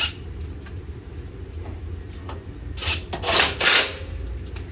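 Cordless impact driver fired in a few short, loud bursts a little over three seconds in, the loudest two close together, tightening the bolts that hold a mower-deck gearbox.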